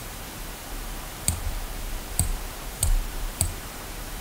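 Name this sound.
computer mouse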